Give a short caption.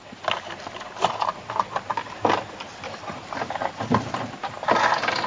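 Scattered light knocks and clicks, irregularly spaced.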